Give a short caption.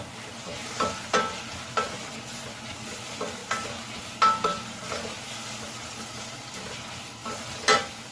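Sliced onions frying in ghee in a stainless steel pot, a faint steady sizzle, while a spatula stirs them.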